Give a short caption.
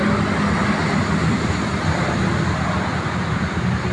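Road traffic: vehicle engines running close by with a steady low hum as vehicles cross.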